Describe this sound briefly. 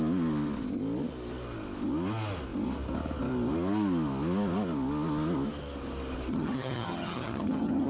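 Enduro dirt bike engine under hard riding, revving up and down continually as the throttle is worked.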